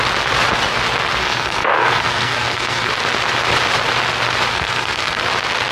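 Hiss and crackle of an old optical film soundtrack, with scattered clicks and pops and a louder burst of noise about two seconds in, over a steady low hum.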